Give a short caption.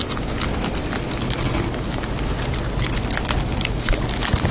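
Pet rats chewing mealworms, a quick, irregular crackle of small crunches and clicks.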